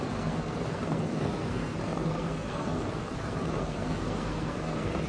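Domestic cat purring steadily, close up, while a litter of young kittens nurses.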